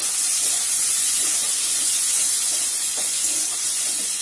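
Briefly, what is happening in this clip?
Chopped onions and green chillies sizzling in hot oil in a metal wok, a steady hiss, while a metal spatula stirs and scrapes them around the pan.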